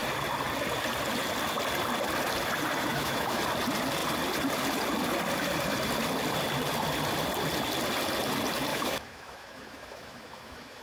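Shallow stream water running and trickling over rocks around stone stepping stones, a steady babble that cuts off suddenly about nine seconds in, leaving a much quieter background.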